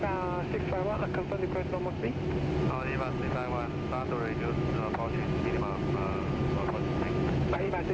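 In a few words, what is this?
airliner cockpit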